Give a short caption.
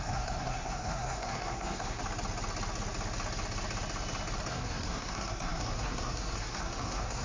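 Three-cylinder, 3-litre turbocharged diesel engine of a Deutz-Fahr Agrolux 70 tractor running steadily with a diesel clatter.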